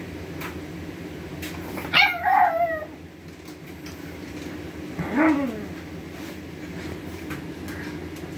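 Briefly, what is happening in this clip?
Pug puppy giving short, high yelping barks that slide down in pitch, like little howls.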